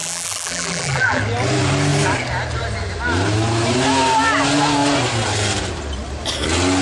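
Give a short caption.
Off-road 4x4 engines revving up and dropping back again and again as the trucks drive through a dirt competition course.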